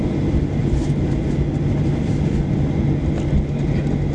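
Cabin noise inside a Boeing 737-800 taxiing just after landing: a loud, steady rumble of the CFM56-7B engines at idle and the wheels rolling on the taxiway, with a steady low hum.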